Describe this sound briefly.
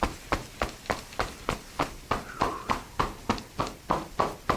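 Percussive massage on a person's back.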